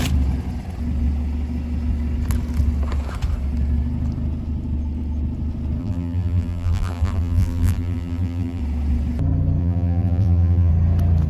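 A car's engine running low while its tyre rolls over things on asphalt: a brief loud crunch of rice cakes breaking under the tyre right at the start, then a few sharp cracks and squelches as it goes over a tube of tomato paste. After a change about two-thirds through, the engine hum continues with scattered sharp clicks near the end.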